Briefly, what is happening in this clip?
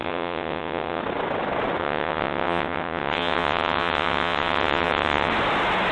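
Small aircraft's engine and propeller droning steadily in flight, heard on board under heavy wind rush.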